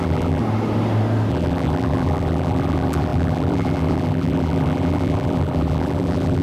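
Osaka Metro Chuo Line Series 20 subway train running through the tunnel station: a steady rumble with a constant low hum, and one sharp click about three seconds in.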